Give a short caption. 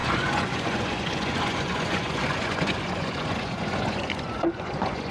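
Milk pouring in several streams from cartons into a large aluminium pot, a steady trickling and splashing of liquid into liquid.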